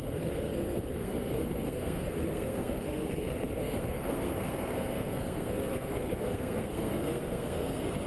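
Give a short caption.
Steady wind buffeting the microphone of a bike-mounted camera while cycling at speed, a dense low rumble with no breaks.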